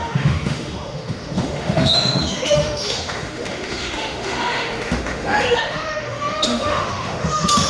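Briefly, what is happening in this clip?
Basketball dribbled and bouncing on a hardwood gym floor during play, the thuds echoing around a large gymnasium, with players' and spectators' voices calling.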